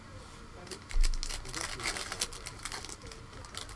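Foil wrapper of a Panini Prizm football card pack being torn open and crinkled by hand, in quick crackles. A dull low thump about a second in.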